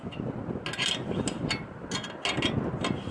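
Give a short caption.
Irregular mechanical clicking and scraping from a microwave dish mount being adjusted in elevation.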